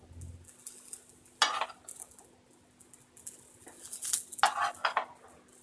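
Spatula scraping and knocking on a flat tawa pan as a cooked egg omelette is lifted and rolled up: a couple of short scrapes, then a quick run of them about three and a half to four and a half seconds in.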